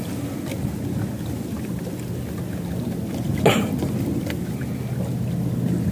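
Low steady hum of a boat's engine, with one sharp knock about three seconds in.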